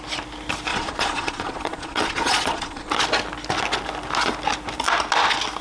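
Cardboard advent calendar doors and plastic-wrapped chocolate bars being handled up close: scattered crinkling, rustling and small taps. There are louder rustles about two and a half seconds in and again near the end.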